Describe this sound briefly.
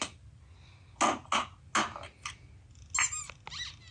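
An ASUS X-series laptop's speakers give scattered clicks and short sounds.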